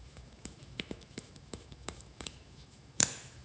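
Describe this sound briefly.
Small plastic makeup bottles handled over a glass dish of slime: a scattered run of sharp clicks and taps, with a few short squishy bursts as liquid lip tint is squeezed out onto the slime.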